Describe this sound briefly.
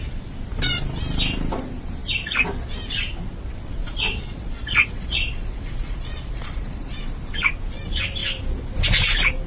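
Young budgerigar chicks chirping with short, high squeaks again and again, with bursts of rustling in between.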